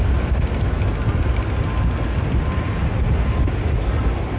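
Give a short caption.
Wind buffeting the microphone outdoors: a low, uneven rumble with no clear pitch.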